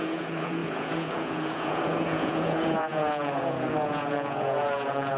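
Piston engines and propellers of Extra 300 aerobatic planes flying in formation, a steady droning hum. About three seconds in, as the formation breaks apart, several engine tones slide steadily lower in pitch.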